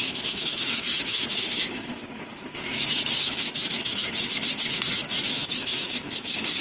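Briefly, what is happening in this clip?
Sandpaper being rubbed by hand over a brass bowl, a dry scratchy rasp of quick back-and-forth strokes.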